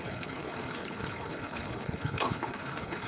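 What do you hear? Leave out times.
Bicycle being ridden.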